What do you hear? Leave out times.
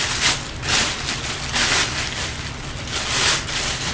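Clear plastic wrapping bag crinkling and rustling in irregular bursts as a wrapped statue piece is handled and lifted out of its packing box.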